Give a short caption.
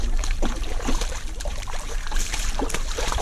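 A hooked trout splashing and thrashing at the surface as it is drawn to the landing net.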